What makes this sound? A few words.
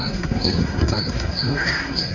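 bird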